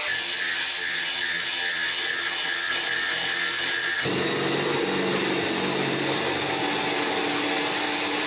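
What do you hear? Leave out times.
A cordless power tool spins out bolts from the car's steel underbody in a series of short bursts.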